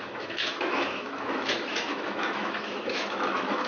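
Hard plastic wheels of a child's ride-on toy motorcycle rolling and grinding over a rough concrete floor, with a few sharper scuffs.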